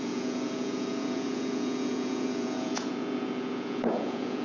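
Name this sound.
electric motor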